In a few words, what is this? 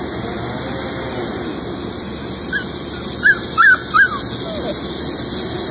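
dog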